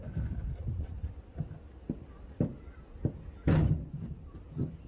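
Irregular knocks and scraping against a fibre-cement soffit board as a screw is felt for and pushed down through a pre-drilled pilot hole from the roof space above. There is one loud knock about two-thirds of the way in.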